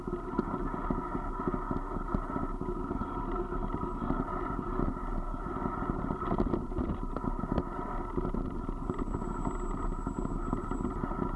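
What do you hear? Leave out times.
Tyres rolling fast over a loose gravel track.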